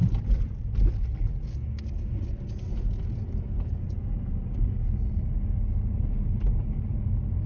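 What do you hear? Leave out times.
Car driving: steady low rumble of engine and tyres, with scattered light clicks and rattles.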